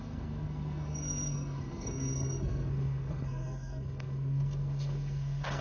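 A double-decker bus pulling up at a stop, its engine running with a steady low hum, with brief high-pitched squeals as it slows. A sharp knock comes near the end.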